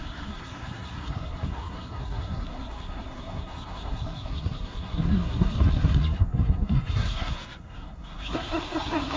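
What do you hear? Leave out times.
Whine of the old 'Condor' radio-controlled ornithopter's electric motor and gearbox as it flaps overhead.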